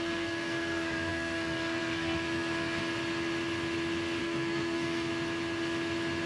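Onboard audio of a 2010 IndyCar Series car at full throttle on an oval. Its 3.5-litre Honda V8 holds a steady high pitch without shifting, over wind and tyre noise.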